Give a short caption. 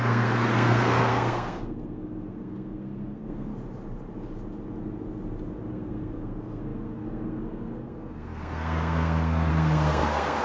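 BMW 5 Series Touring estate car driving by several times: engine running with tyre noise, each pass swelling to a peak and fading, two of them cut off suddenly. The engine note rises a couple of times as the car accelerates.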